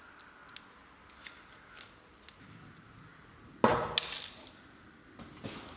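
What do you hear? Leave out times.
Paint cans and supplies being handled while unpacked from a cardboard box.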